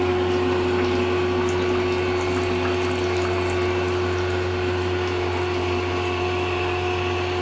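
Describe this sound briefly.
Submersible fecal pump with a grinder running in a cesspool: a steady motor hum under rushing water.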